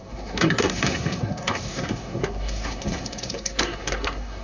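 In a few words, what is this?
fishing gear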